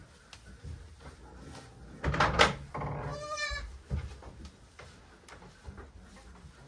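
A goat bleating once, a call about a second long, right after a short burst of loud knocking and clatter about two seconds in; fainter knocks follow.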